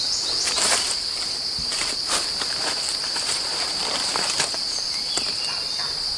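Steady high-pitched drone of insects, with scattered rustles and crackles of dry leaf litter. A quick run of short falling chirps sounds right at the start.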